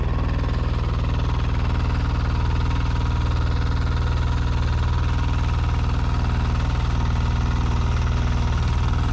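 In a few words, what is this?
rotavator engine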